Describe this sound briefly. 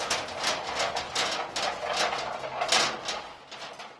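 Empty 42U APC NetShelter SX server rack rolling on its casters.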